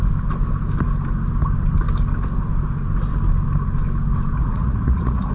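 Sea-Doo Switch's engine running steadily at low idle speed, with a few faint ticks over it.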